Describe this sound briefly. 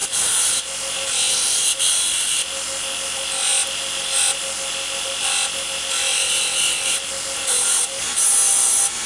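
Belt grinder running with an S35VN stainless steel knife blank pressed edge-on against the belt, a steady grinding hiss that swells each time the steel is pushed into the belt.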